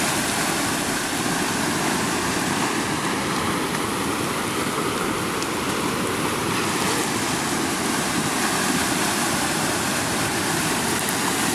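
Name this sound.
rushing noise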